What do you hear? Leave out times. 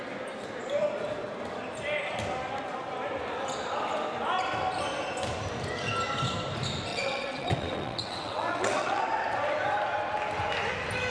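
Handball game in a large sports hall: players and spectators shouting, with a handball bouncing on the wooden court at scattered moments.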